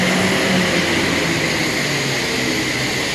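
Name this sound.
reversing vehicle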